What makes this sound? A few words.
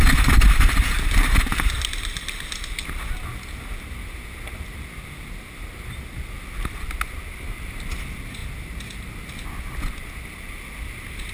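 footsteps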